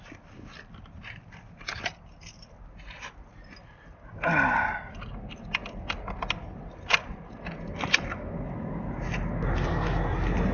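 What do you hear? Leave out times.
Clicks, knocks and rattles as the electric trike and its bags are handled.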